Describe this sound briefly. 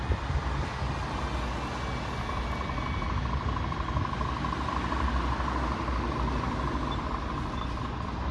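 Scania lorry's diesel engine running as the truck pulls away and drives past at low speed with a loaded curtainsider trailer, a steady low rumble throughout.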